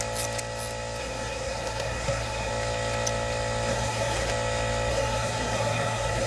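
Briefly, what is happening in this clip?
A steady droning hum, with a few light clicks of a hand tool working a bolt on the engine.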